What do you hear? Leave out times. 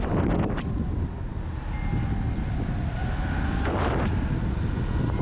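Wind buffeting the microphone of a moving action camera during a ride, with road traffic passing and a few brief louder swells.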